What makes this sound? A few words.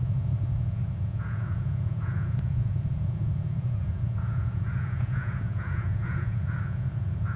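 bird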